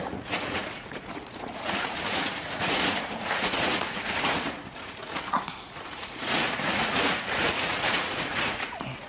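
Rustling and crinkling of a toddler hooded bath towel and its packaging being handled and unfolded, in uneven swells, with a brief sharp tick about halfway through.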